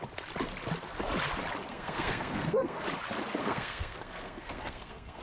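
Rushing wind on the microphone over a flowing river, swelling and easing as the angler moves along the bank, with a few soft knocks. Near the end, a short whoosh as a spinning rod casts a lure.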